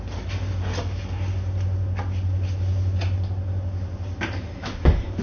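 Paper leaflets and cards being handled and leafed through, with scattered rustles and crinkles and a low thump near the end, over a steady low hum.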